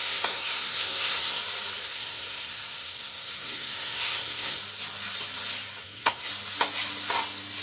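Banana blossom and spice mixture sizzling in a kadai, a little water just added, while a spatula stirs it. The spatula scrapes and knocks against the pan several times in the second half.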